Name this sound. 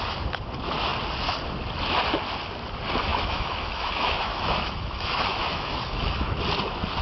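bow wave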